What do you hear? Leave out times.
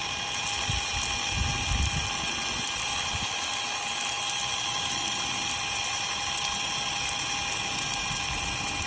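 Ryobi cordless impact driver running free with a steady high-pitched motor whine while water sprays over it and its uncovered battery board, the spray making a constant hiss.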